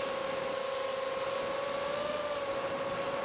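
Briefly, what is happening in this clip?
FPV quadcopter's electric motors and propellers whining steadily in flight.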